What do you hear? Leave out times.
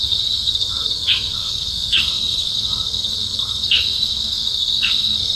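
Steady, high-pitched insect drone.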